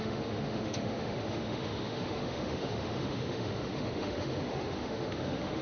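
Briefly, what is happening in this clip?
Steady engine and road noise of a lorry heard from inside its cab while it drives along a highway at speed.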